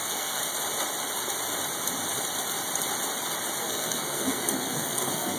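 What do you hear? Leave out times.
Steady rain falling.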